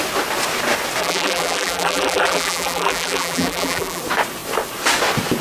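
Footsteps on a rug, then irregular soft knocks and rustling of clothing and boots as a person sits down on the floor and pulls on a pair of boots. The loudest knocks come about one to one and a half seconds in.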